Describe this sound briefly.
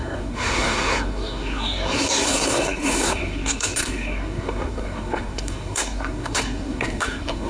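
A person slurping and chewing ramen noodles.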